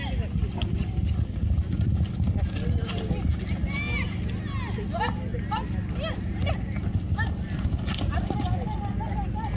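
Horse galloping on soft arena dirt: irregular hoofbeats, loudest around two and a half seconds in, with faint voices in the background.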